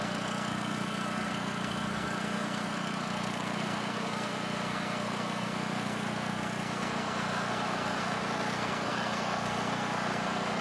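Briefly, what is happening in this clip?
Portable generator's Briggs & Stratton engine running steadily, powering a Speedaire air compressor that runs alongside it as it fills its tank.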